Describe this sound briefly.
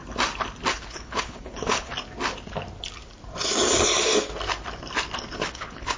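Close-miked eating of clam noodle soup.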